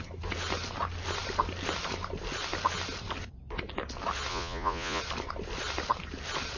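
Small metal trowel scraping and smoothing wet cement mortar on a thin metal sheet, in wet swishing strokes about twice a second, with two short breaks.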